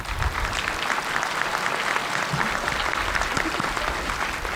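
Audience applauding, with one louder clap about three seconds in.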